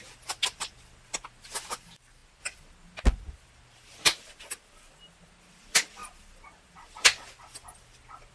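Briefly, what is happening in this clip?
Pressure flakes snapping off a Wyoming tiger (oil) chert point under a bison pressure flaker.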